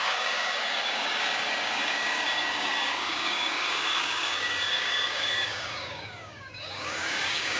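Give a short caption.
DeWalt handheld leaf blower running at full speed with a steady whine over the rush of air.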